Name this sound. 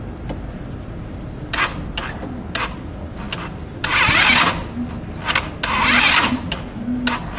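starter motor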